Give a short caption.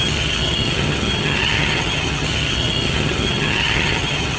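Selco EB 120 CNC beam panel saw running with its dust extraction: a loud, steady mechanical noise with a high whine.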